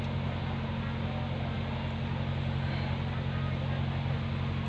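A motor running with a steady low hum under constant background noise.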